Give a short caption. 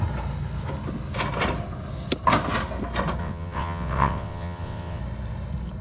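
Hitachi tracked excavator's diesel engine running steadily, with irregular clanks, squeaks and scrapes from the steel bucket dragging through loose dirt and from the steel tracks.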